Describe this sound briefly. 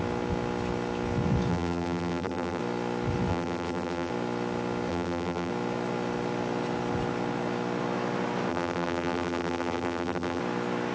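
Steady electrical hum with a stack of evenly spaced overtones that never changes pitch.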